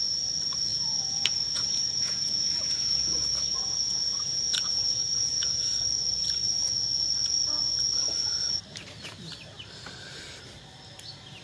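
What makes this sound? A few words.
insect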